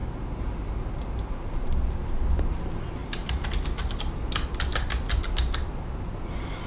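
Computer keyboard typing: a quick run of about a dozen keystrokes from about three seconds in, lasting a couple of seconds while a short word is typed. Two faint clicks come earlier, about a second in.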